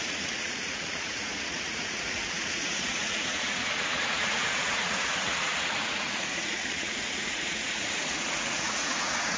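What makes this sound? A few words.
stream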